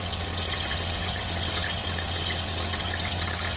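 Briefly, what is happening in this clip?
Two small Mamod SE2 model steam engines running side by side in steam. A steady mechanical running sound with a continuous hiss and a patter of small rapid ticks.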